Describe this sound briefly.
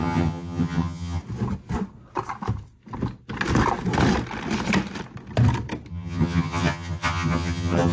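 Cardboard box being opened and hard plastic playset pieces pulled out of it and set down: rustling and scraping of cardboard with repeated sharp knocks of plastic.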